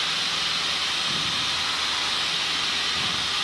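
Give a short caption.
Cessna 152 cabin noise in cruise: a steady loud hiss of engine and airflow.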